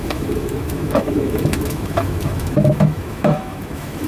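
A rough wooden plank knocking several times as it is handled and set down, over the steady crackle of a wood campfire. The knocks come about a second in, twice near three seconds and once more just after.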